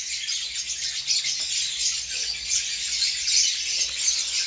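A flock of small birds chattering and chirping continuously: a dense, high twittering with no pauses.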